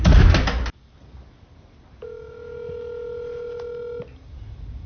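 A door shut with a bang just after the start. About two seconds in, a phone's ringback tone for an outgoing call sounds from the speakerphone: one steady ring lasting about two seconds.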